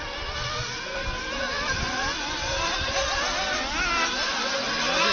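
Several 1/8-scale nitro RC off-road cars racing, their small two-stroke glow engines whining and revving up and down over one another, growing louder towards the end.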